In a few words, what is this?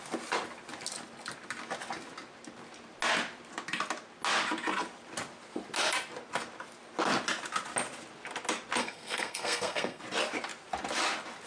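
laptop case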